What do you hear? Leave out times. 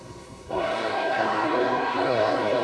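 Diesel freight locomotive's air horn sounding three blasts as the train approaches.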